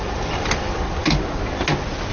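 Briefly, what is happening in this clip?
Keys jangling and the controls of an Ursus C-330 tractor clicking and rattling as they are handled.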